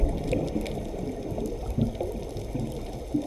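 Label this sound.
scuba bubbles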